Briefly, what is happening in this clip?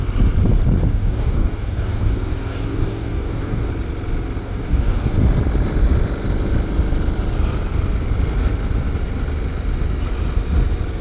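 KTM 1190 Adventure's V-twin engine running at road speed under a steady rush of wind, heard through a helmet-mounted microphone.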